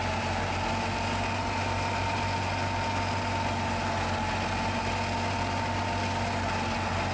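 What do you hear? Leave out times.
Belle City threshing machine running steadily as wheat bundles are fed into it: a constant mechanical drone with a steady high whine.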